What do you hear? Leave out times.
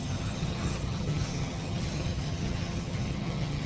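Jet engine of an F-35 fighter running on the taxiway, a loud, steady rushing noise with a faint high whine.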